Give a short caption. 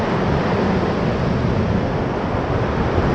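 Whitewater rapids on the Ocoee River rushing around an inflatable paddle raft.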